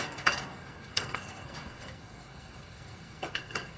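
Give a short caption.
Light metallic clicks and taps of a sheet-metal access cover being fitted onto an air conditioner condensing unit and secured with a screwdriver; faint.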